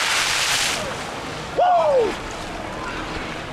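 Splash of several jumpers plunging into river water after a cliff jump, the spray rushing and falling back, dying away about half a second in. About one and a half seconds in, a short shout rising and falling in pitch.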